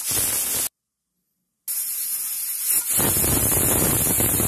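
Aluminium pressure cooker whistling: steam hisses loudly out from under the weight valve in two blasts, split by a silent gap about a second in. The second blast gets stronger and fuller about three seconds in. The whistle marks the cooker reaching full pressure; two whistles count as done for the greens.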